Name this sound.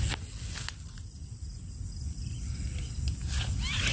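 pliers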